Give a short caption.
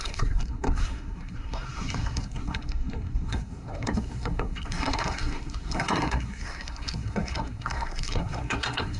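Choppy lake water sloshing and lapping against a fishing boat's hull, with scattered knocks and clicks.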